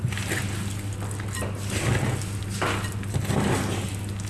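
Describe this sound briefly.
A fork stirring thick carrot cake batter in a glass mixing bowl: irregular wet squelches and the fork clicking and scraping against the glass.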